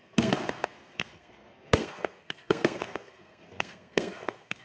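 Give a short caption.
Consumer firework cakes firing shot after shot.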